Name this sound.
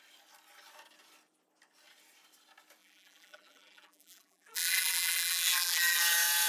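power tools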